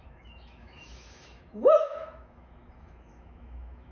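A woman whoops "Woo!" once, about two seconds in, her voice sweeping up in pitch and then holding briefly, over a faint low hum.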